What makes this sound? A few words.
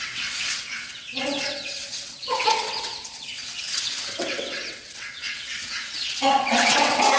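chicken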